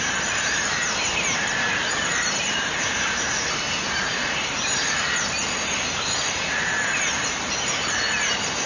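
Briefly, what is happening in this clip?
Diced onions sizzling in hot oil in a stainless steel pot, a steady crackling sizzle.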